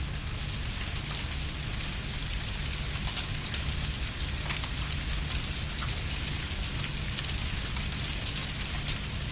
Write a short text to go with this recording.
late night in February, a light ice rain begins, (Sony PCM D50, DPA4060)